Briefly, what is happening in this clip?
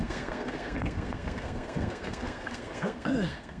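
Wind buffeting the microphone while a mountain bike rides fast over a dirt forest trail: a steady rush and rumble, with the tyres rolling over the ground and frequent knocks and rattles from the bike over bumps.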